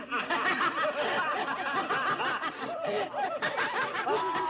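Several voices cackling and laughing at once in overlapping, rapid bursts. A long, slightly falling high note joins near the end.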